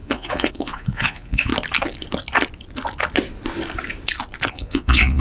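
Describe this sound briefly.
Close-miked chewing of a mouthful of sauced boneless fried chicken, with many sharp wet mouth clicks.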